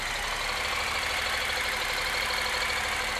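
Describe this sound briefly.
2013 Honda NC700XD's parallel-twin engine idling steadily.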